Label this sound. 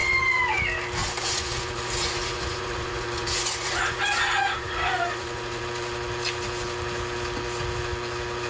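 rooster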